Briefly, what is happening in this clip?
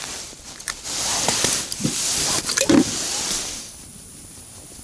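Rustling handling noise close to the microphone.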